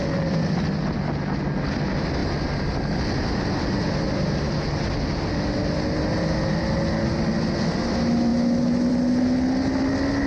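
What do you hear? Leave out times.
Triumph Tiger 800 XCX's three-cylinder engine at track speed.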